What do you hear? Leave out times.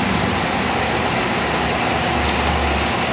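Steady mechanical room hum.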